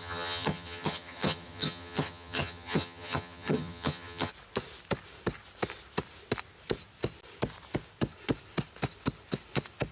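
A small camping hatchet chopping into hard, dry soil to dig out a fire pit. It strikes in a steady rhythm of nearly three sharp blows a second, with one heavier blow a little under three and a half seconds in.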